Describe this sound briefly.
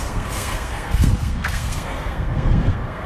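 Freestyle inline skate wheels rolling on rough asphalt.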